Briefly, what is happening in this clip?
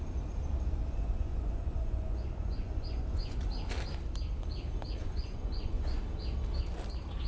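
Small bird chirping.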